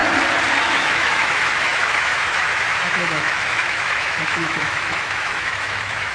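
Studio audience applauding steadily, dying down a little toward the end.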